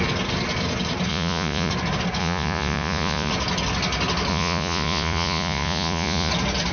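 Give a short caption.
The engine of a black late-1960s Dodge Coronet muscle car idles with a steady low rumble as the car rolls slowly past.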